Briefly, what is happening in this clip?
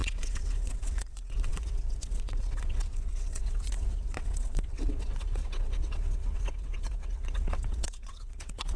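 Close-miked eating sounds: wet chewing, lip smacking and biting as food is pulled off a skewer with the mouth, a dense, irregular run of clicks over a steady low hum.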